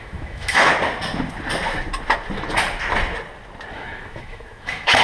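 Scattered single shots from airsoft guns: sharp snapping cracks, about four or five, the loudest one about four and a half seconds in, over low shuffling movement.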